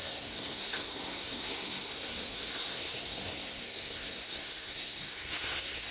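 Steady, high-pitched drone of a chorus of insects at the waterside, with one short click about five and a half seconds in.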